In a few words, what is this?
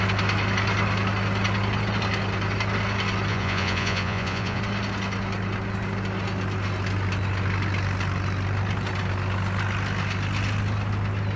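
crawler dozer engine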